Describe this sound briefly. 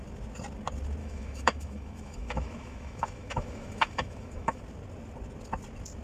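Wooden rolling pin rolling dough on a wooden cutting board: faint, irregular clicks and light taps as the pin knocks against the board, over a low hum.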